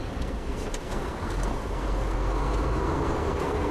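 Semi-truck diesel engine heard from inside the cab as the truck rolls away, a steady low rumble with a slowly rising engine note in the second half as it picks up speed.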